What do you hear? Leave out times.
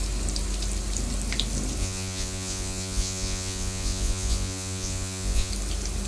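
Bottle gourd pakoras deep-frying in hot oil, a steady sizzle dotted with sharp pops and crackles; the fritters are still mid-fry, not yet cooked through.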